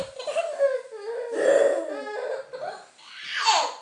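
A baby laughing in a string of high-pitched bouts, ending in a falling squeal.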